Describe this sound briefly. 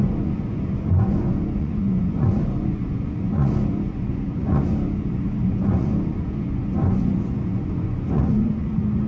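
Dodge Challenger R/T's 5.7-litre HEMI V8 cruising at highway speed, heard from inside the cabin as a steady engine drone over road and tyre noise.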